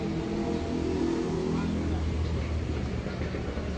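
Intercity bus's diesel engine running close by, a steady deep rumble.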